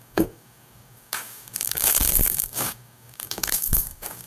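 Thick pom-pom slime squeezed and pressed by hand, crackling with bubble pops: a dense burst of crackles about two seconds in, then a second burst ending in two sharp pops near the end.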